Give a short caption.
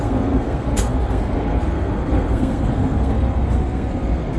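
Cabin drive noise of a Mercedes-Benz Citaro 2 city bus under way: steady low engine and road rumble.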